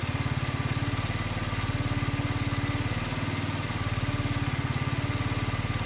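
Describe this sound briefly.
Small motorcycle engine idling steadily just after a cold start.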